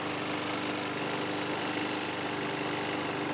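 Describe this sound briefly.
Briggs and Stratton single-cylinder four-stroke mower engine on a Masport rear roller lawnmower, running steadily on its first start of the day.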